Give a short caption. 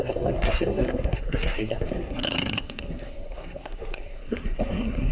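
Muffled underwater sound picked up through a waterproof camera housing: water sloshing and surging around a snorkeler swimming, rising and falling in irregular swells.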